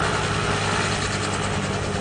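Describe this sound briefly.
Robinson R44 helicopter hovering low, its main rotor and six-cylinder Lycoming piston engine running loud and steady.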